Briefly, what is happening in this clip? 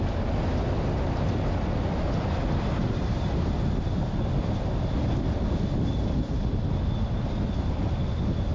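Car driving along a gravel road: steady tyre rumble and wind noise on the microphone, with no clear engine note.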